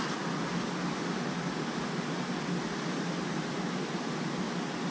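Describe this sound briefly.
Steady, even background hiss of outdoor ambience.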